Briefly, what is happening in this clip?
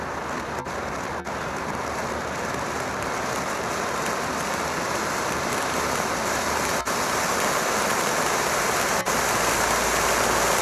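Black Cat Silver Rain conic fountain firework burning, a steady hiss of spraying sparks that grows gradually louder as the fountain builds.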